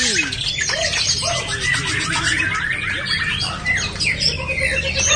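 Several caged songbirds singing at once, dense overlapping chirps, trills and arching whistles, with a young white-rumped shama (murai batu) singing among them. A low steady hum lies underneath.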